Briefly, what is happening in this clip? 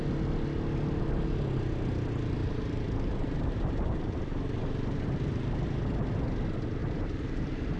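ATV (quad bike) engine running under way on a dirt track, heard close from the rider's seat, its pitch rising and falling as the throttle changes.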